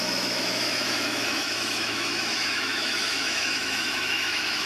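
Air ambulance helicopter's turbine engines running on the ground with the rotor turning: a steady high whine over a constant low hum, dropping slightly in loudness a little under two seconds in.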